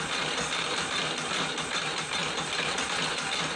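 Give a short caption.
Keller power hacksaw running, its 6 TPI Starrett Red Stripe blade stroking back and forth through a 1-inch-thick 1018 mild steel bar with a steady rasping clatter.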